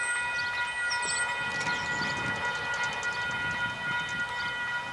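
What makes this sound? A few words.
train horn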